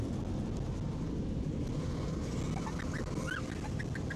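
Automatic car wash running over the car, heard from inside the cabin as a loud, steady low rumble. From about halfway on, a run of short squeaky sounds, several a second, rides over it.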